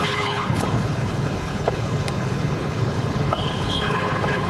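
Steady rumble of street traffic, with a vehicle horn sounding briefly near the start and again near the end. A few light knocks can be heard among it.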